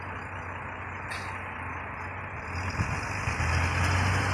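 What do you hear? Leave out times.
Road traffic passing close by, cars and a city bus, with a steady rush of tyre and engine noise.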